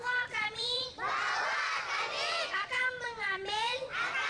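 Young children shouting and chanting together, with one boy's voice close on a microphone.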